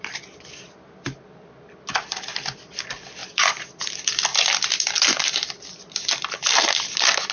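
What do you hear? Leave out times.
Trading-card pack wrappers being torn open and crinkled by hand, in three bouts of loud rustling with short quieter pauses and a few sharp clicks between.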